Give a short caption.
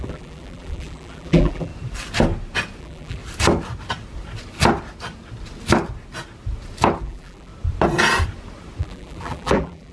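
Cleaver chopping enoki mushrooms and zucchini on a wooden cutting board.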